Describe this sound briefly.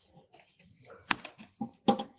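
Scattered light clicks and knocks of handling as marinated chicken pieces are lifted out of an aluminium pot.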